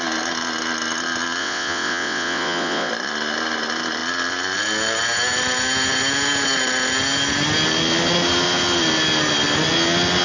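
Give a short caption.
OS .61 FSR two-stroke glow engine being started.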